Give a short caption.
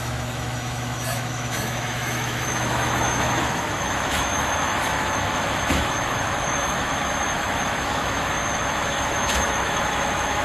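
Fire trucks idling in the station bay as the overhead door rolls open.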